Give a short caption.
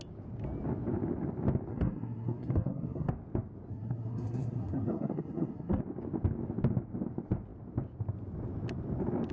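Fireworks display.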